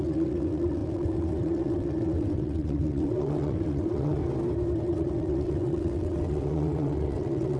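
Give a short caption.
A McLaren-Honda Formula One car's engine idling loudly at a steady pitch. The throttle is blipped briefly a few times, making short rises and falls in the engine note.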